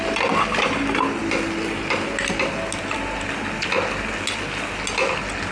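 Irregular clicks and taps of metal chopsticks against an electric grill plate and bowls while pork is turned and picked up.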